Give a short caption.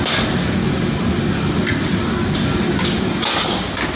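Hokkien mee stir-frying in a steel wok over a high-pressure gas burner: a steady rush of flame and sizzling, with a metal ladle scraping and clanking on the wok.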